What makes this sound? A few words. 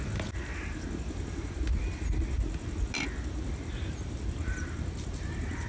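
cooking pot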